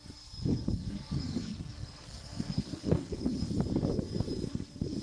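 Mikado Logo 800 Xxtreme electric RC helicopter flying high overhead, its rotor and motor giving a steady high whine, under an irregular low rumble.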